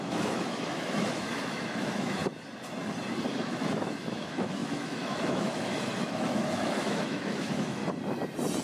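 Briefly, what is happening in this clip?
Florida East Coast Railway intermodal freight train passing at speed: a steady, loud rolling noise from its cars, with a dense run of knocks from the wheels on the rails.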